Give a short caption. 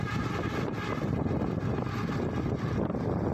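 Steady wind buffeting the microphone over the running engine and road noise of a motorcycle at riding speed.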